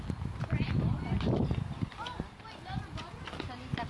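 Indistinct voices of people talking nearby, with short irregular knocks like footsteps on stone paving, over a low rumble.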